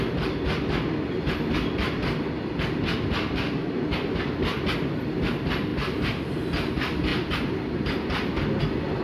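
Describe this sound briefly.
Freight train of open-top box wagons rolling past, its wheels clattering in a steady run of clacks over the rail joints under a continuous rumble.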